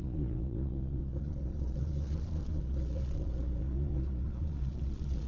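Sportfishing boat's engine running with a steady low rumble and hum, over sea wash and wind on the microphone. A hiss of rushing water swells twice, about two and five seconds in.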